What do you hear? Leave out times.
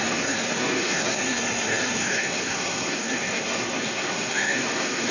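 CNC wood-carving machine's router spindle running and cutting wood, a loud, steady whine and hiss with no break.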